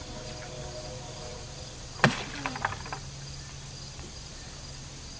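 Crickets or other insects chirring steadily in a high, even drone, with one brief sharp sound about two seconds in.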